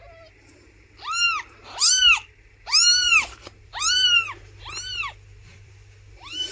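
Newborn kitten mewing while being handled: six short, high-pitched cries, each rising and falling in pitch, about one a second.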